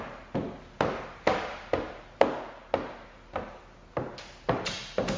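A steady run of sharp knocks, about two a second, each ringing away briefly.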